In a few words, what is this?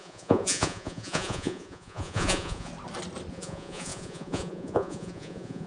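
footsteps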